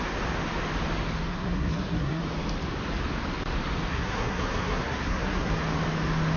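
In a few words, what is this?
ambient noise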